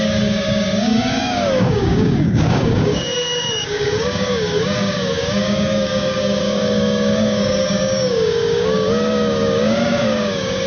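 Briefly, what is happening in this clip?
Radio-controlled car's motor running steadily, its pitch rising and falling as the throttle is worked, heard from a camera mounted on the car.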